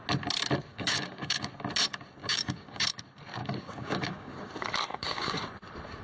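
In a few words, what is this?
ratchet wrench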